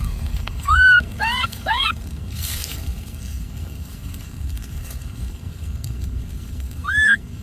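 Baby macaque crying: three short rising calls in quick succession about half a second in, then one more near the end, over a low steady rumble.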